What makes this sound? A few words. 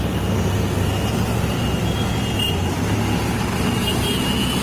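reversing alarm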